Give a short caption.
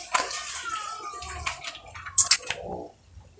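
Plastic cup of bottled drinking water being handled and opened: a few sharp plastic clicks with crinkling in between.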